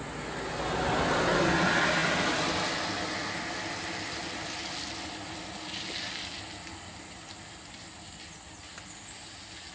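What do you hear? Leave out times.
A vehicle passing close by on a wet road.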